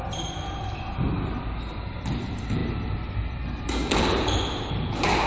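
A squash rally: the ball cracks off rackets and the court walls with echoing smacks, the two loudest about four and five seconds in, along with smaller knocks earlier.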